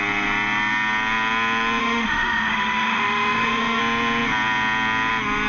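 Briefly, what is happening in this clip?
BMW S 1000 RR inline-four sportbike engine at racing revs.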